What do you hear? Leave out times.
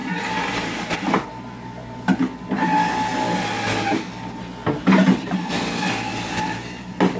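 Jack LaLanne Power Juicer's centrifugal motor running steadily while apple and beet pieces are pushed down the chute.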